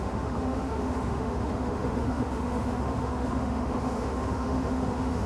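A tractor-driven paddy thresher is running steadily while it threshes rice. The engine and the threshing drum make one constant mechanical hum that does not change.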